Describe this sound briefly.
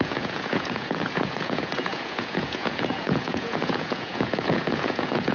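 Steady rain falling, an even hiss.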